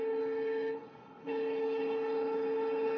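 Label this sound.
train horn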